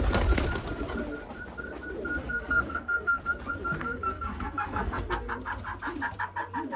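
Domestic pigeons cooing, low and wavering. A thin steady high note sounds over them for the first half, then gives way to a rapid run of high chirps, several a second.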